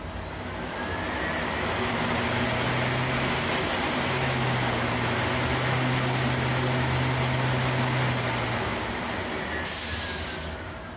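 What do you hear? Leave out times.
Mazak Integrex 35 lathe turning a plastic bar under flood coolant.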